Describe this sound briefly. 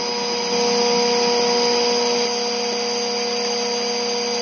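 XTOOL D1 Pro 40W diode laser running while it cuts plywood: a steady, fairly quiet hum with a few constant tones over a faint hiss.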